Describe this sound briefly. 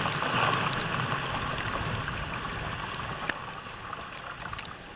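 Jet ski running through rough, choppy water: a rushing wash of spray and churned water over the low hum of the engine, with scattered sharp ticks of droplets hitting the mounted camera. The spray noise gradually dies down.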